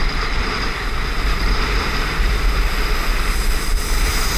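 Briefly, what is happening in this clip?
Wind buffeting a helmet-mounted action camera's microphone, with a steady hiss of snow scraping under the rider during a fast descent of a groomed ski run.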